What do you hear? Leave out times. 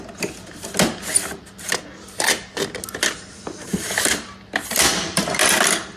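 Hard plastic clicks, clacks and knocks from a toy garbage truck's hand-worked lifting arm and small plastic toy bins being moved and set down on a hardwood floor, coming at an uneven pace.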